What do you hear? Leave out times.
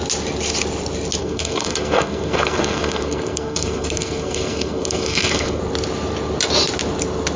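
Wood fire crackling in a small brazier, with irregular sharp pops and snaps, while split firewood is handled and laid on it.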